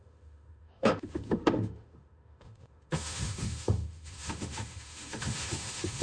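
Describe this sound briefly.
Kitchen work: a few knocks and clatters of utensils.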